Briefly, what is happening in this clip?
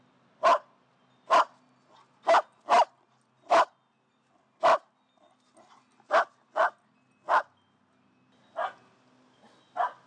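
Shetland sheepdog barking repeatedly.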